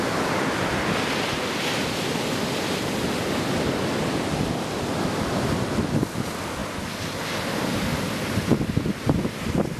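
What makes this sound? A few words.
ocean surf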